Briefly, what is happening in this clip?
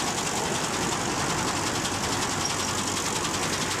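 Combine harvester with a sunflower header running while harvesting sunflowers: its engine and threshing machinery give a loud, steady, rapid mechanical clatter.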